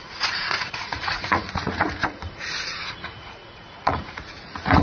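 Pages of a picture book being turned and handled: a brief papery swish near the middle, with several light taps and knocks from the book and hands, the strongest about a second before the end.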